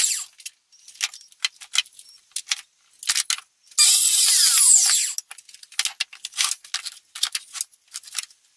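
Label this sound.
mitre saw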